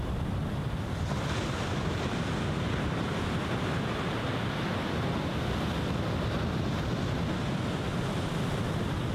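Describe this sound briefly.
Ocean surf washing up a sandy beach and breaking over rocks, with wind buffeting the microphone as a steady low rumble.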